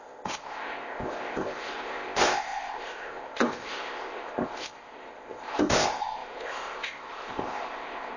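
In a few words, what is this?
shotgun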